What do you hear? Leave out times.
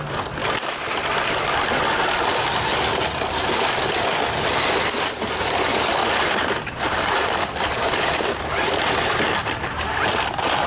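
New Bright RC rock crawler's electric drive motor whirring in stop-and-go bursts as the truck climbs over stones, with its tires crunching on rock, dirt and dry leaves.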